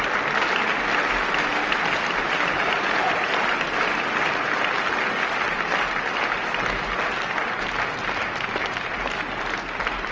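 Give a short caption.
Theatre audience applauding, a dense, even clapping.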